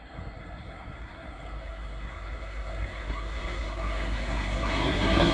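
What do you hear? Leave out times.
Aurizon diesel locomotive approaching.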